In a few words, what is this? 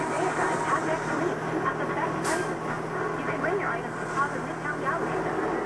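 radio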